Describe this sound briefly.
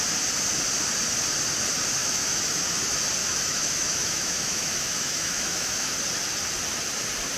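A rocky forest river rushing over stones, a steady, even rush of water, with a steady high-pitched drone above it.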